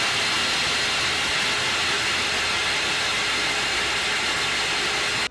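Sujata Dynamix mixer grinder running at full speed, its stainless steel jar grinding nuts, seeds and curd into a fine wet paste. The motor stops suddenly near the end.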